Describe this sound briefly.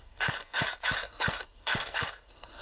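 Airsoft gunfire.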